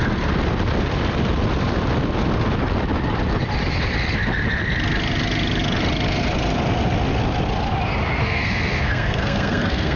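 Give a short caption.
Racing kart's engine heard from onboard at speed.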